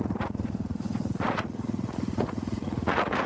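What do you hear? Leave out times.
Dirt bike engine running at low speed, heard from on board the bike, with wind buffeting the microphone in gusts.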